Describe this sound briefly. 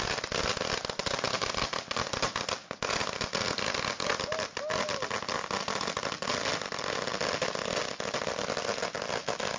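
Long strings of red Chinese firecrackers going off on the ground in a continuous, rapid, dense crackle of sharp bangs.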